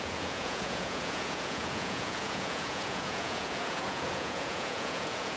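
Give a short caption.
Water splashing and churning as several water polo players sprint freestyle down the pool: a steady, even rushing noise.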